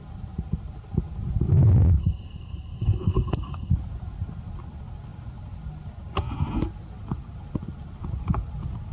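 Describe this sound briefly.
Low, irregular rumbling and thumping on the microphone.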